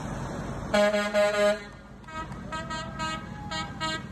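Tow truck horns honking: one loud blast about a second in, then a string of shorter, fainter toots, about two a second.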